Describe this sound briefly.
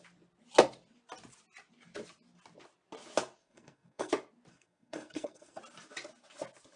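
Trading cards and their packaging being handled on a table: irregular sharp taps and clicks with light rustling between them.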